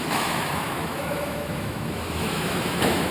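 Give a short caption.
Ice hockey play in an echoing indoor rink: skates scraping the ice under a steady arena hum, with sudden stick-and-puck knocks that ring out.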